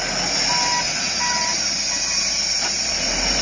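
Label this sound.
wheel loader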